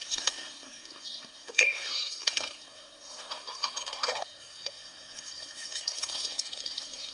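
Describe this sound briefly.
Milk being poured into a drinking glass coated with Rooh Afza syrup, in several spells of splashing, with sharp glass clinks now and then.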